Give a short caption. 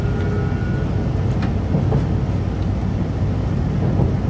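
JR Shikoku 8600 series electric train accelerating away from a station, heard from inside the carriage.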